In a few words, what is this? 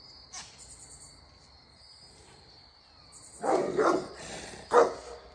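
owl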